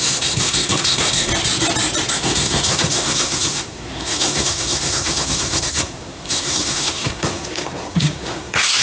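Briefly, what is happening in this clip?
Sandpaper held under a fingertip rubbed back and forth in quick strokes over the enamel of an appliance door, levelling touch-up paint over scratches.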